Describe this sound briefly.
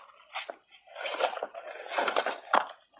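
Refrozen shaved ice coated in matcha powder being bitten and chewed.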